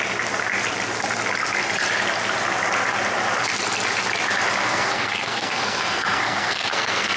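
Chicken-mince patties shallow-frying in hot oil in a non-stick pan: a steady crackling sizzle, with light scrapes and knocks of a spatula and fork as the patties are turned over.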